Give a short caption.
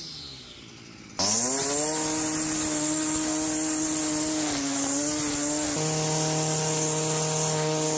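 Lawn mower engine running steadily under load.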